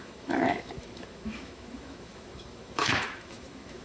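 Kitchen handling noises while an avocado is cut and peeled: a short soft sound about half a second in, then a single sharp knock about three seconds in, the loudest.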